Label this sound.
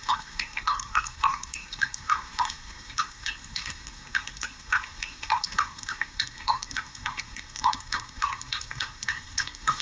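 background track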